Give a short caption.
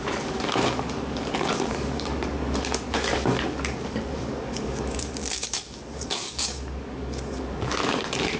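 Plastic packaging bags crinkling and rustling as they are pulled open and handled, with irregular light clicks and clinks of metal tray parts.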